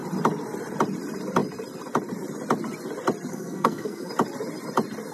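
Boat-ride machinery running: sharp, evenly spaced mechanical clicks about twice a second over a steady hum, heard from a boat on the ride.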